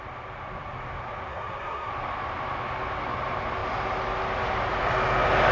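Two Freightliner Class 66 diesel locomotives, with EMD two-stroke V12 engines, running at the head of a stone train hauling hopper wagons. The engines' steady drone grows louder as they approach, swelling most after about five seconds as the locomotives draw level.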